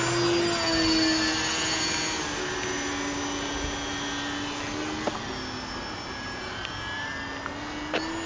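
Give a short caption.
Electric RC aerobatic plane's motor and propeller whining as it takes off and flies.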